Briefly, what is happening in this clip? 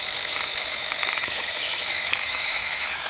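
Lego Technic 4x4 model's electric motor and plastic gear train whirring steadily, with scattered clicks, as it drives over stony ground.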